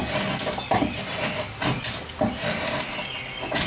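A drawknife shaving wood from a Windsor chair seat in about five separate short strokes, each a brief scraping cut as the steel edge slices through the wood.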